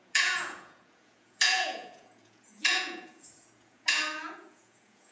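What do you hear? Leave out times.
A slow, even dance beat kept for classical Indian dance practice.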